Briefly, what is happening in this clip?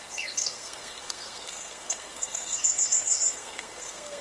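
A songbird singing over a steady hiss of light rain.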